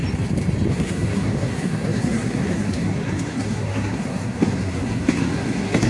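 Freight cars of a CSX manifest train rolling past close by: a steady low rumble of steel wheels on rail, with occasional clicks as wheels pass over rail joints.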